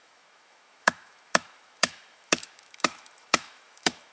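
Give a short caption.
Wooden baton knocking on the spine of a Bark River Sahara knife, driving the blade down through a split of very dense sparkleberry wood.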